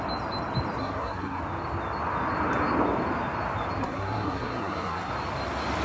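An engine running steadily, an even low rumble with no change in speed.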